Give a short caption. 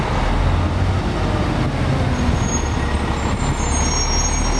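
Diesel engine of a 2004 Peterbilt 320 front-loader garbage truck running as it approaches, growing steadily louder.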